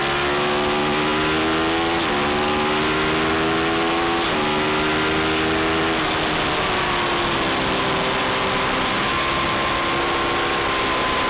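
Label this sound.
motorcycle engine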